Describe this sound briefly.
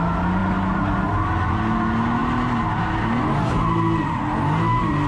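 700 HP Toyota Supra drift car heard from inside the cabin, its engine revving up and down at high revs while the rear tyres skid and squeal through a drift.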